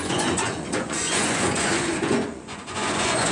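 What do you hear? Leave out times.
Caterpillar 320D hydraulic excavator's C6.4 diesel engine running under load as the machine tracks onto a steel lowboy trailer.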